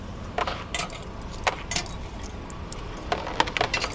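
Coins clinking as they are dropped into a toll machine's coin hopper, a scatter of short metallic chinks, most of them bunched together near the end. Under them, the low steady idle of the car's engine.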